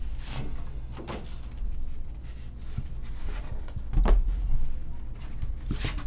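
Stiff cardboard sheets from a photo pack being handled and slid against each other: a few short, scraping paper swishes over low handling rumble.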